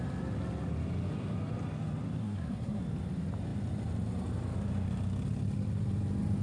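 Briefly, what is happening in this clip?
A column of motorcycles pulling away one after another on a wet road, engines revving up as each rider accelerates past.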